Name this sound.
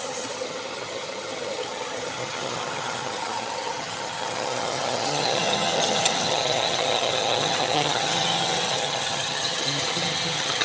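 machine hum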